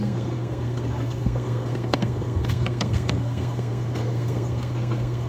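Room noise in a bingo hall between number calls: a steady low hum with scattered faint clicks and knocks.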